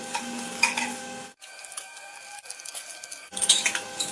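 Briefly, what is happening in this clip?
Wire whisk clinking and scraping in a saucepan as eggs are beaten, with a few sharp clinks of kitchenware, cut off abruptly several times.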